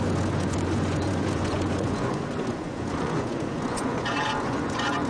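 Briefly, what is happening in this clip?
Truck engine running steadily while driving, with road noise and a few light rattles.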